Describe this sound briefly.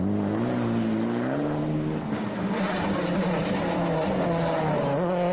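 Rally cars at full throttle passing one after another, engines revving hard and dropping in pitch at each gear change or lift-off.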